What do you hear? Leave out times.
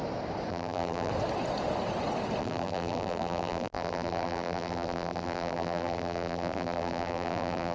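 The Gray Wolf River rushing.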